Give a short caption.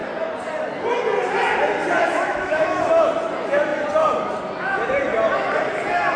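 Several spectators' voices calling out and talking over one another in a reverberant gym, shouting encouragement to a wrestler on the mat.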